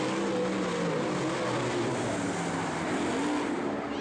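Several dirt-track Modified race cars' V8 engines running around the oval, their engine notes rising and falling over one another as the cars lap.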